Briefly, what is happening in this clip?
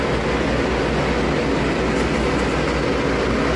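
Steady background hiss with a low hum, like a running fan or air conditioner, unchanging throughout.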